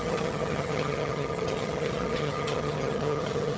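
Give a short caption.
Metal spatula scraping and tapping a large wok as pad thai noodles and egg are stir-fried.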